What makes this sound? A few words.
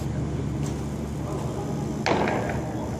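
baseball glove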